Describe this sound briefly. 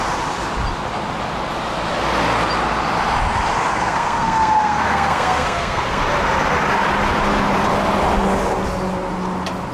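Street traffic: road vehicles passing by one after another, their noise swelling and fading.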